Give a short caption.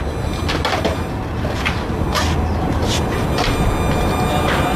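Steady low outdoor rumble with about seven scattered sharp clicks and knocks.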